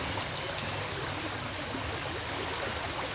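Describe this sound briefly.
Steady high-pitched drone of forest insects over a soft even hiss.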